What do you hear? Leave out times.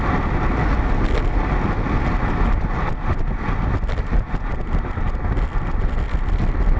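Steady wind rushing over the microphone of a camera on a road bike ridden at race pace, with a deep, constant buffeting.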